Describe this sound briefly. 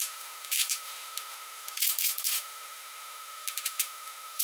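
Sharp plastic clicks and knocks as a GiiKER i3SE smart cube is handled and unclipped from its charging clip.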